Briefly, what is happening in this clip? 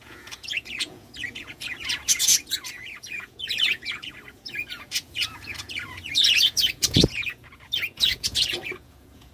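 Budgerigars chattering and warbling.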